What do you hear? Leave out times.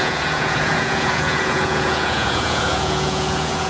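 Tractor diesel engine running as it passes close while pulling a long train of loaded trailers.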